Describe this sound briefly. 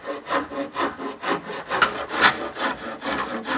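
Hand saw cutting through a wooden frame board, in quick back-and-forth strokes.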